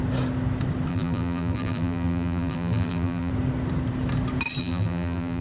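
Small metal clicks and clinks as a steel muffler flange with studs is handled and fitted against an APU's exhaust outlet flange, with one sharper, louder clink near four and a half seconds in. A steady low hum runs underneath.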